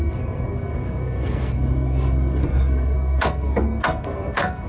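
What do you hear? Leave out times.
Hammer blows on a heavy-truck starter motor that won't crank.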